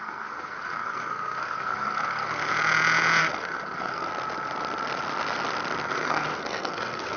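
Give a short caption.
Honda VFR800 VTEC's V4 engine running under way with wind noise, heard from a camera on the bike.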